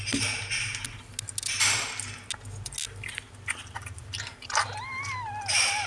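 Mother cat licking and chewing over her newborn kitten, a run of wet smacking clicks and licks, with one short wavering mew about five seconds in.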